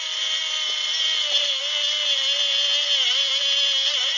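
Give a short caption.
Angle grinder with a diamond-tipped disc grinding the steel mounting lugs off a Mazda RX8 seat runner.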